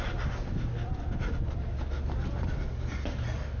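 Low rumble of handling noise from a handheld camera carried at a run, with a few sharp knocks.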